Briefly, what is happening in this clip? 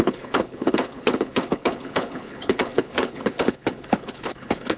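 Rapid, irregular rifle fire from several shooters at once.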